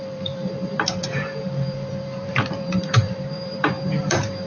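Slow, uneven keystrokes on a computer keyboard typing out a terminal command: about seven separate clicks, the loudest near the end, over a faint steady hum.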